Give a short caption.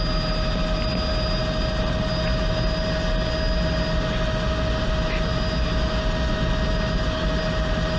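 Cabin noise of a Bell 206B3 JetRanger helicopter in flight: the steady whine of its Allison 250 turbine and drivetrain, with several held tones, over the constant low rumble of the rotor.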